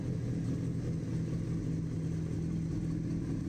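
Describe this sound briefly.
A 2008 Suzuki B-King's 1,340 cc inline-four engine idles steadily through an SC Project aftermarket exhaust, loud.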